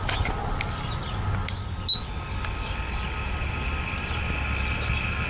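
Plastic clicks as a 24-pin power supply connector is pushed into a Coolmax PSU tester, then a single short high beep from the tester about two seconds in. After the beep the computer power supply runs with a steady hum and a faint high whine.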